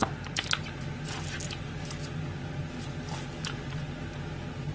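Shredded cabbage in a plastic container being handled: scattered light clicks, scrapes and crunches, over a steady low hum.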